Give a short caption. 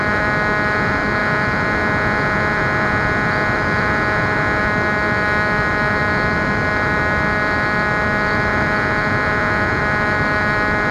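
Bixler RC plane's electric brushless motor and pusher propeller running at a constant throttle, a steady buzzing whine picked up by the onboard camera, with rushing air noise underneath.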